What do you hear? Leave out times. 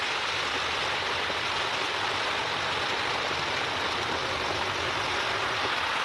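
Deep fryer of hot oil sizzling steadily as whole battered chickens fry.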